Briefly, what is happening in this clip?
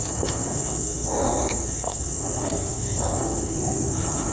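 A steady high-pitched drone of insects.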